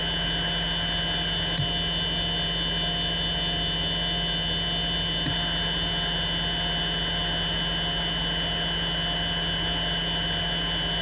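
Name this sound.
hard drive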